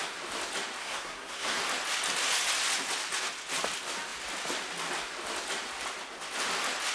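Paper shopping bags rustling and crinkling as they are handled and stuffed, a dense continuous crackle of paper.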